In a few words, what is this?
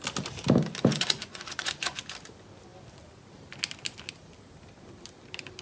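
spatula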